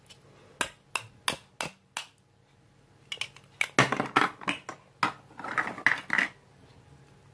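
Plastic toy eggplant halves tapped together in about five sharp clicks, followed by two bursts of crackling rasp as the velcro pads on the cut faces of the toy fruit are handled and pressed together.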